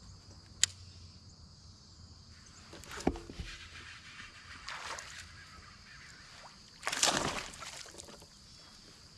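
A fishing kayak on the water: a sharp knock about three seconds in and a longer rushing splash-like noise about six and a half seconds in, with small clicks, over a steady high-pitched tone.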